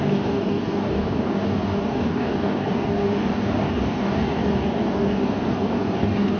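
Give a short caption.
Steady whirring hum of a small motor or fan.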